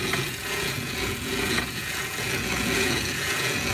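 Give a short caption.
Hand-cranked metal grain mill grinding flax seeds: its burrs crush and rasp the seeds in a steady, rhythmically repeating grind as the crank turns.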